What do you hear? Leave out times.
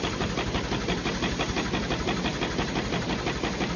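Steam engine powering a sawmill.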